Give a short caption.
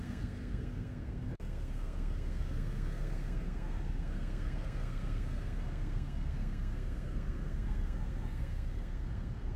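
Heavy city road traffic: a steady, loud rumble of many cars passing close by on a multi-lane road.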